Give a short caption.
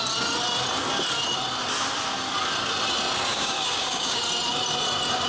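Children's plastic ride-on toy cars rolling over a tiled floor: hard plastic wheels rattling, with the steady whine of a small electric ride-on car's motor and gears.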